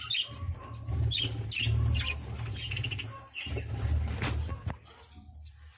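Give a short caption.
Budgerigar chirping.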